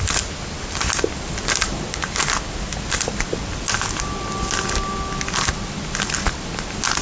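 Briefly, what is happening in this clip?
Magnetic 3x3 speedcube turned quickly by fingers through an F2L algorithm: a faint run of irregular clicks and clacks as the layers turn and snap into place.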